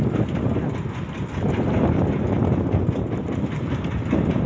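Fishing boat's engine running steadily, a loud low rumble with a faint rhythmic clatter.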